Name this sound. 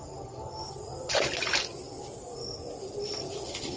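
outdoor ambience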